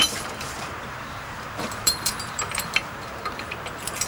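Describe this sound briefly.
Metal clanks and clinks of a tramcar's bar coupling, its pin and chain being handled by hand.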